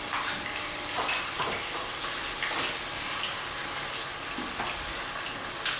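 Diced beef sizzling as it fries in hot oil with onions: a steady sizzle with a few light clicks of a utensil against the pan.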